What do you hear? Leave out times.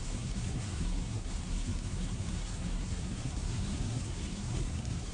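Car cabin road noise while driving on a wet road: a steady low rumble of engine and tyres with an even hiss from the tyres on wet pavement.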